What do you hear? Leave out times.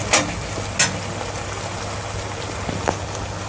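Pan of steamed cabbage and sausage cooking with a steady soft sizzle.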